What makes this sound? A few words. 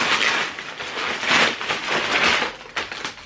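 mailer envelope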